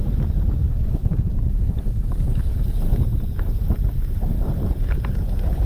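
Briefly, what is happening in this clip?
Wind buffeting the microphone of a camera riding on a road bike at speed: a steady, loud low rumble with scattered faint clicks.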